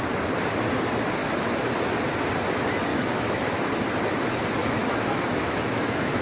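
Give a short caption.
Mountain river rushing over boulders and through small rapids: a steady, unbroken rush of water.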